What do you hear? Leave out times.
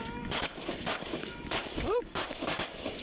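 Rifle fire.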